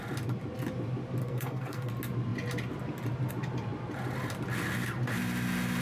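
Electric sewing machine running a zigzag stitch, the needle clattering rapidly over a steady motor hum. It gets louder for about a second near the end.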